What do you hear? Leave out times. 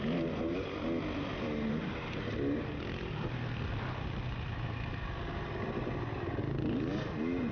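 Off-road racing motorcycle engine running hard, its pitch rising and falling over and over as the throttle is opened and closed.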